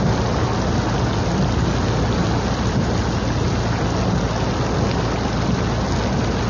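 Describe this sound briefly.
Heavy rain pouring down in a steady, dense hiss.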